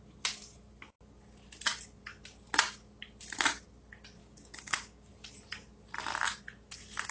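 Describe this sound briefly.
Carving knife slicing shavings off the back of a cherry-wood ladle bowl, cut after cut, hitting the high spots to even it out.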